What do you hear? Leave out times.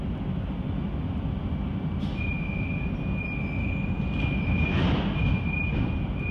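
Swiss InterRegio train at departure: a low steady rumble.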